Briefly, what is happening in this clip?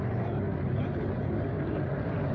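Several Hydro 350 racing hydroplanes' V8 engines running at speed across the water, a steady drone.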